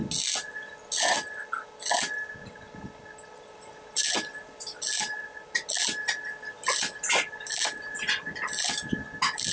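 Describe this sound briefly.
Stick welding on a steel pipe joint.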